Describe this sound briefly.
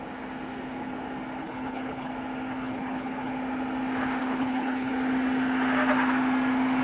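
2024 Jeep Wrangler 4xe Rubicon X crawling over sandstone: a steady, even-pitched drone that grows louder as the vehicle comes close and passes.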